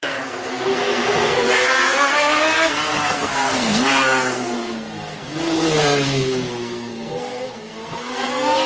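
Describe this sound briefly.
Race car engines revving hard and dropping back again and again as the cars brake and accelerate through cone chicanes.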